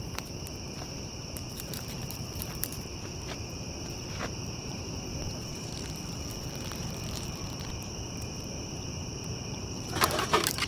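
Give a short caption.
Night crickets chirping in a steady chorus, with faint scattered crackles.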